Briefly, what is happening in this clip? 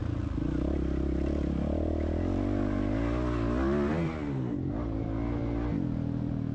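MX1 motocross bike engine heard close up from a camera mounted on the bike, revving up and dropping off again and again as the rider accelerates, shifts and rolls off along the track.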